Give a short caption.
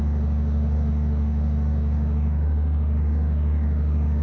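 MB-trac tractor's diesel engine running at a steady speed, a constant low drone, while the timber trailer's hydraulic log crane lifts a bundle of logs.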